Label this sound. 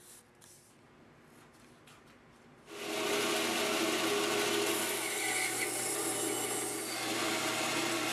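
bandsaw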